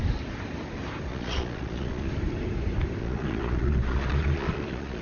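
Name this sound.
wind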